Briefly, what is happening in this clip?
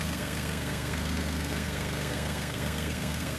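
Turbocharged V6 engine of an Infiniti G35 idling steadily, back up and running on a newly fitted starter.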